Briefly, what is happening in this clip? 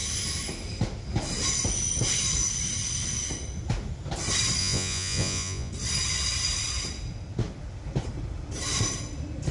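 London Northwestern Railway Class 350 electric multiple unit running alongside the platform, its wheels squealing in several high, shifting tones with sharp clicks and a low rumble underneath, growing louder as it draws close.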